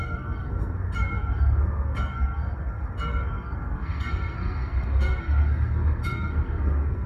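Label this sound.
crossing bell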